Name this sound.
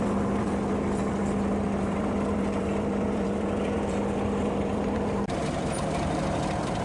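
locomotive engine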